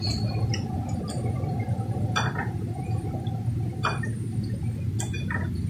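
Low steady hum with about half a dozen faint, soft clicks and taps as capelin are mixed by hand with egg in a bowl.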